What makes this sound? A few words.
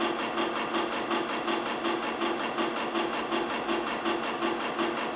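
winding machine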